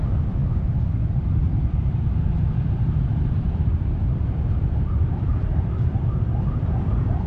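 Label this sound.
siren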